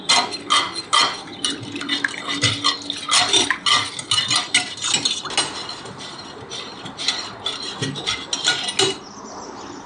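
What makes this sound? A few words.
utensil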